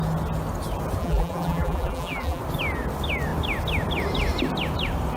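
Young goats bleating: one short bleat right at the start. In the second half comes a run of quick, high chirps, each falling in pitch, coming faster and faster.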